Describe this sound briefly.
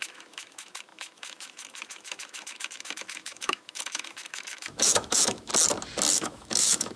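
Hand ratchet clicking as it unscrews a rear spring-seat bolt.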